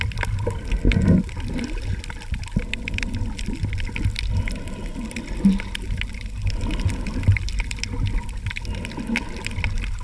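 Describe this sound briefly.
Underwater sound through an action camera's submerged housing: muffled water movement and irregular low knocks as the diver swims and handles the spear, over a steady scatter of fine crackling clicks.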